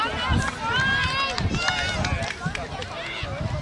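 Young boys shouting and cheering together, many high voices overlapping, celebrating a scored penalty in a shootout. A few low thumps sound under the voices early on.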